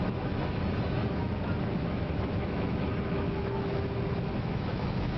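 Car ferry's engines running with a steady low rumble and hiss as the ship pulls away from the quay, with a faint steady hum over it.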